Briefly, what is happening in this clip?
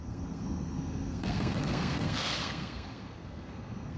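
Aerial firework shells bursting at a distance.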